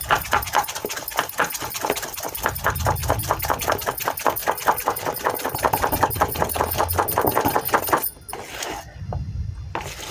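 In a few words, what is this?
batter mixing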